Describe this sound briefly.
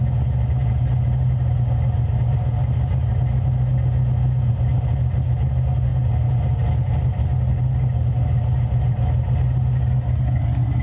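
A 1991 Ford Mustang 5.0's 302 V8, with GT40 heads and an F303 cam, idling steadily through its exhaust. It is running untuned on newly fitted 24 lb injectors with the stock mass airflow sensor.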